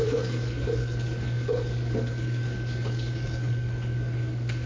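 Water running or splashing in a kitchen over a steady low electrical hum, with a few light knocks in the first two seconds.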